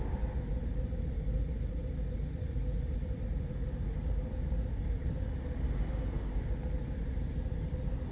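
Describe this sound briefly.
Touring motorcycle engines idling together in a steady low rumble, picked up by a camera mounted on one of the bikes.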